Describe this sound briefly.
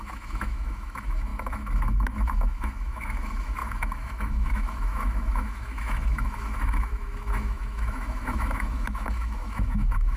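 A D-One sailing dinghy under way: water rushing and splashing at the bow, with wind rumbling on the microphone and frequent short slaps of spray.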